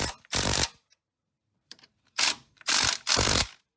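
Cordless impact wrench hammering in short bursts as it tightens the brake caliper's slide pin bolts: two bursts, a pause, then three more.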